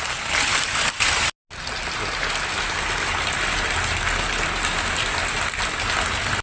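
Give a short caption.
Heavy rain and running rainwater, a steady rushing hiss.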